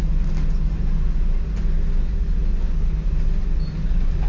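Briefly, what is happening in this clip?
Class 117 diesel multiple unit under way, heard from inside the driving cab: a steady low rumble of engines and wheels on the rails, with scattered light clicks.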